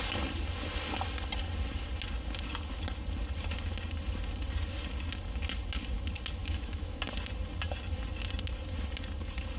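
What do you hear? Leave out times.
Wood campfire crackling.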